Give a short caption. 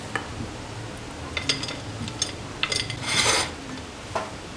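Chopped nuts being pressed by hand onto the frosted sides of a cake: irregular light clicks and rustles as nut pieces drop onto a metal cooling rack and plate.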